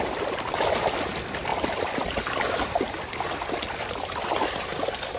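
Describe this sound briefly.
Water trickling and splashing steadily, with many small splashes and drips.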